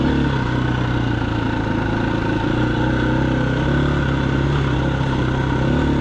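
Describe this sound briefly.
A vehicle engine running steadily while under way.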